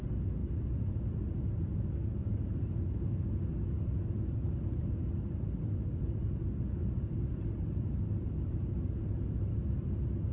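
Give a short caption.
Cabin noise inside a Boeing 777-300ER on final approach: the steady low rumble of its GE90 engines and the airflow past the wing and flaps.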